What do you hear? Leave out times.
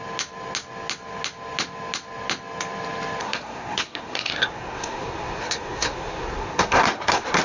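Hammer blows on a steel kanna (Japanese plane) blade at the anvil.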